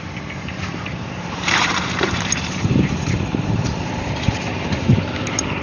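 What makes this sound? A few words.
engine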